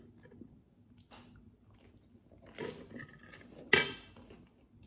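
Close-up eating sounds: quiet bites and chewing with scattered small clicks, and one sharp clack about four seconds in.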